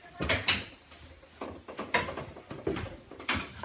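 A handful of irregular knocks and clunks, about six in four seconds with the loudest near the end, as household things are handled and moved about.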